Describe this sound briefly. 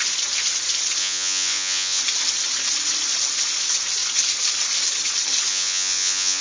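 Heavy rain falling steadily, with runoff pouring off the edge of the porch roof in streams.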